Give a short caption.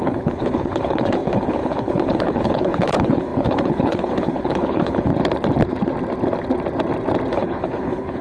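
Continuous rattling and crunching of an e-bike riding over a loose stone and gravel track, picked up through a camera mounted on the bike, with a steady mechanical hum beneath the clatter.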